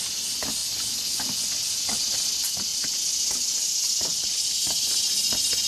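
A steady high-pitched insect drone from the surrounding woods, swelling a little near the end, over footsteps on a wooden boardwalk, roughly one step every two-thirds of a second.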